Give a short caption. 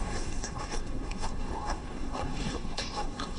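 A person chewing and crunching mouthfuls of raw leafy greens close to a clip-on microphone.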